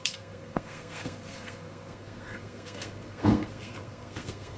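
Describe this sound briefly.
Kitchen handling noises.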